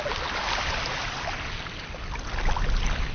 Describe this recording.
Waves and tides, Small beach, Zoom H6 + Rode NT4